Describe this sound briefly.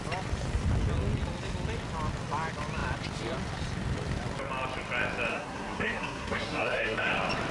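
Background voices of people talking at an outdoor show, with irregular low rumbling surges that come and go.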